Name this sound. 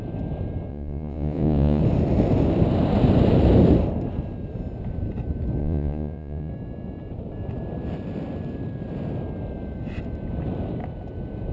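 wind noise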